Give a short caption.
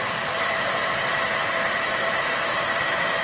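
Cooling fans on a car-audio amplifier setup running: a steady loud whoosh with a thin, constant whine.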